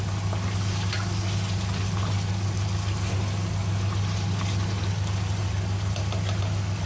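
Mutton frying in masala in a nonstick pot, sizzling steadily, with a spatula stirring and scraping a few times, over a steady low hum.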